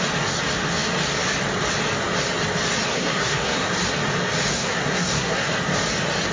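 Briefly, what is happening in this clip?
Eureka Forbes WD-X2 wet-and-dry vacuum cleaner running with a steady whine, its brush nozzle scrubbing and clicking over rough mosaic stone.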